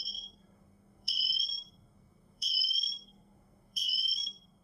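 Apple Watch Ultra's emergency siren, set off by holding down the Action button: four short, high, shrill beeps about every second and a half, then near the end the continuous warbling siren begins.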